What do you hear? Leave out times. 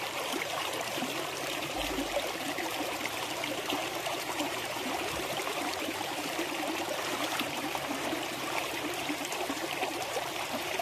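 Water running in a steady, continuous flow.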